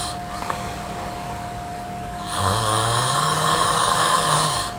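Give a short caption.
A drunk man asleep and snoring.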